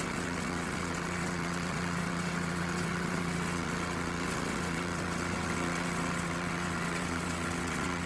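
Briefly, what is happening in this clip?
Allis-Chalmers 410 garden tractor's engine running steadily under load while its rear-mounted rototiller works the soil.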